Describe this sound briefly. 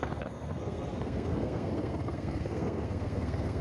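Wind rushing over the microphone on a moving motorcycle, over the steady low drone of motorcycle engines at road speed.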